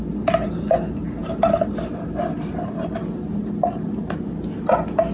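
A spoon knocking and scraping against the rim and side of a pot while meatballs are scooped out, about six sharp clinks with a short ring, the loudest about a second in and near the end, over a steady low hum.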